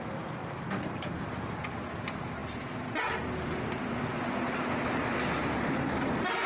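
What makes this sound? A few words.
road traffic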